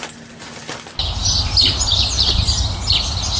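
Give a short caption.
Scissors snipping through a woven plastic feed bag, the stiff plastic crinkling and rustling in a run of small clicks and snips.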